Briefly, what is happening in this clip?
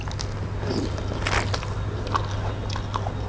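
Close-miked eating sounds from two people eating fish, chicken and rice by hand: irregular wet chewing, biting and lip smacks with occasional crunches. A steady low hum runs underneath.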